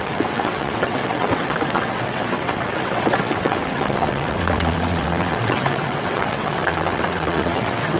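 Light rain falling: a steady hiss with scattered ticks of drops. A low hum comes in about four and a half seconds in and fades out a few seconds later.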